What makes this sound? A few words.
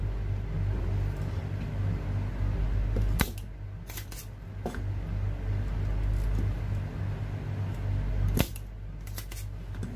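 desoldering pump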